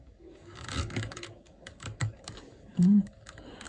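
Rolled newspaper weaving tubes and a wooden-handled awl clicking and rustling against the woven basket wall as a tube is worked in beside a stake: scattered small ticks and a crinkly rustle about a second in. A short, louder low tone sounds once about three seconds in.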